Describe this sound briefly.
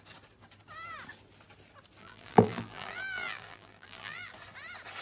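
Kitten mewing faintly several times, each short mew rising and falling in pitch.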